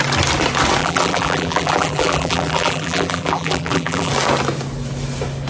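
Paper bag of sugar crinkling and rustling as it is handled and sugar is measured out with a measuring cup, a busy run of rustles that dies down about four and a half seconds in.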